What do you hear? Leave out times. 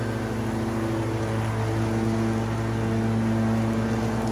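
Zero-turn riding mower's engine running steadily under load as it mows, its hum rising and falling slightly.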